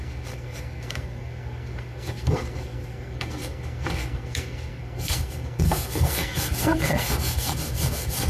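Hands pressing and rubbing a cardstock panel down onto a card front, paper rustling and sliding on the work surface with a few light taps, growing busier in the last few seconds. A steady low hum runs underneath.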